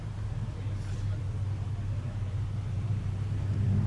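A car engine running steadily at idle, a low hum that grows slightly louder toward the end.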